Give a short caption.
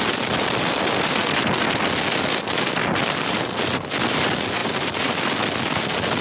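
Wind buffeting the microphone of a camera held out above a moving car.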